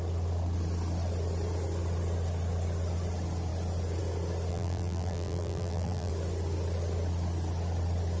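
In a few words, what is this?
boat engine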